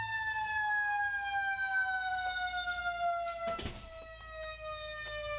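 A high whine with overtones, gliding slowly and steadily down in pitch as it winds down. There is a short knock about three and a half seconds in.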